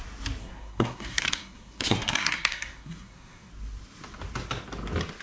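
Slow footsteps on a tiled floor: soft knocks and taps about a second apart, the loudest three in the first half, over a low room hum.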